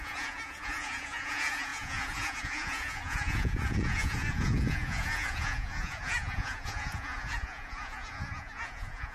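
A large flock of geese honking in flight, a dense chorus of overlapping calls. Wind buffets the microphone about three and a half seconds in.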